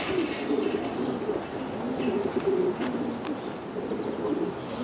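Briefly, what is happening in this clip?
Domestic pigeons cooing on and off throughout, several low warbling coos overlapping, with a few faint clicks.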